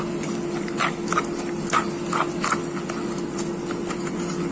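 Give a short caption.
A spoon stirring sliced onions and chillies in liquid in a plastic bowl: irregular small clicks and taps against the bowl, over a steady low hum.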